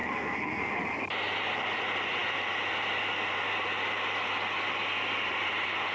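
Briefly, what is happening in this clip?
Steam hissing steadily from a New South Wales 38 class 4-6-2 Pacific steam locomotive standing on a turntable.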